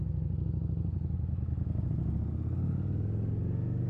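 Harley-Davidson Street Rod's 750 cc V-twin engine running under way, its pitch rising over the second half as the motorcycle accelerates.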